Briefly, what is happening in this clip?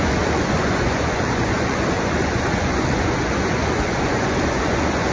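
River water pouring over the low drops of a stepped riverbed, a steady, unbroken rush.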